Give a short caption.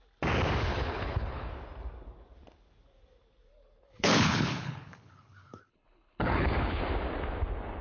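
A chocolate bomb firecracker exploding inside a clay pot.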